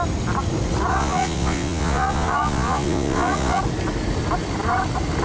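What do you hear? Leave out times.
A flock of geese calling from the water.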